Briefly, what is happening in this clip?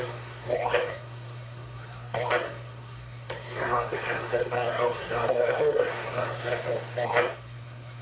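Talk in stretches over a two-way radio, the voices thin with no top end. A few short crackling bursts fall between the transmissions, over a steady low hum.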